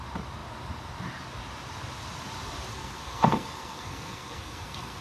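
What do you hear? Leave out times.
Cardboard cereal boxes being handled and stood on end on a wooden bench.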